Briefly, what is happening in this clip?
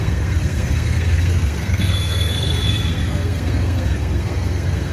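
Steady low rumble of outdoor background noise.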